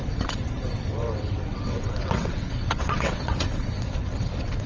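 A butcher's large knife chopping beef brisket on a wooden stump chopping block: four separate sharp chops, the loudest about two seconds in.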